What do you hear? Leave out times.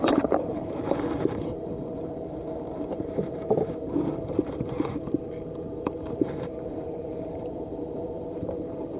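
A steady low engine hum, with several sharp knocks and rustles of handling in a wooden boat.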